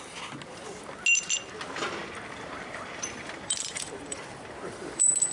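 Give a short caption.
Glass bottles shattering on concrete: four separate crashes, each with a brief high ringing of glass, the first the loudest.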